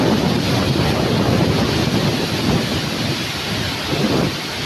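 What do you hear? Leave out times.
Floodwater pouring through a dam spillway.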